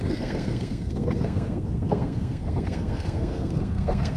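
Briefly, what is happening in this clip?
Steady wind noise buffeting the microphone, with water splashing as a hooked peacock bass thrashes at the surface beside the kayak.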